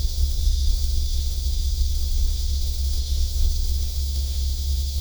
五結鄉季新村, Yilan County - In the woods
In the woods, Hot weather, Cicadas, Birdsong